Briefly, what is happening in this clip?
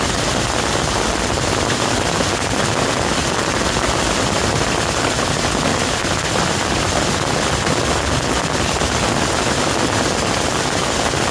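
Steady patter of falling water, an even, unbroken hiss of many small drops.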